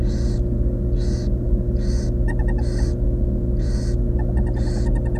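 Barn owl nestlings begging in the nest box: a run of short hissing snore calls, about one a second, with fast rattling clicks between them in the second half, over a steady low hum.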